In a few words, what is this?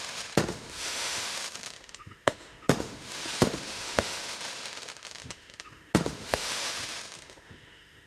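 firework cake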